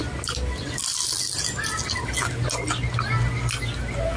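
Close-up chewing and crunching of a fried dynamite lumpia, with a few sharp crunchy clicks and a short crisp crunch about a second in.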